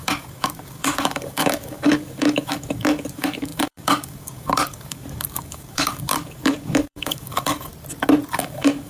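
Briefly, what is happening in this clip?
Close-miked chewing and crunching of a crumbly pale dessert block: rapid crisp crunches and wet mouth clicks. The sound is cut off abruptly several times.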